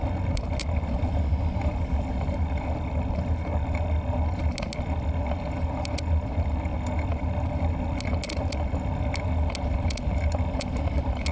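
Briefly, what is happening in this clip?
Mountain bike riding on a paved road, heard through a bike-mounted camera: a steady low rumble of wind on the microphone and tyres on the road, with scattered sharp clicks and rattles.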